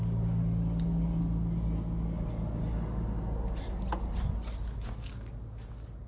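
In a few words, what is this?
mechanical hum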